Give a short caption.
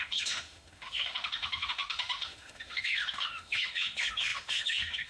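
Several budgerigars chattering and warbling together, a fast, unbroken run of chirps, squawks and trills with only brief pauses.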